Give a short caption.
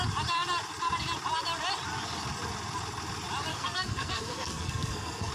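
Sonalika tractor's diesel engine idling steadily while the tractor sits stuck in the mud.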